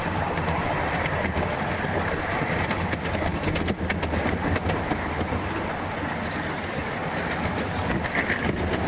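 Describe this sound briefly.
Miniature railway train hauled by two double-headed Bagnall model steam locomotives, heard from a riding car as it runs along the track.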